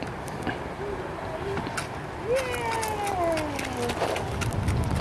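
A young child's voice making one long sliding sound about two and a half seconds in: a quick rise, then a slow fall in pitch. Alongside it come scattered crunching clicks of footsteps on wood-chip mulch.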